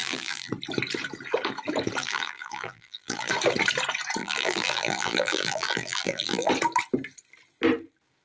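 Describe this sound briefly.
Water poured into a steel cooking pot over raw meat, sliced onions and spices.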